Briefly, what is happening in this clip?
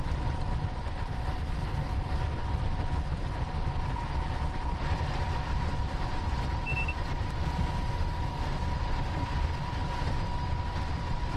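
Steady running noise inside a locomotive cab on the move: a loud low rumble of the engine and wheels on the track.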